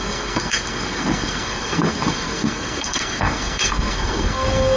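Handling noises from a plastic motorcycle taillight housing, wrapped in paper and tape, being picked up and turned over on a wooden table: scattered clicks, knocks and light rustling, the sharpest clicks a few seconds in.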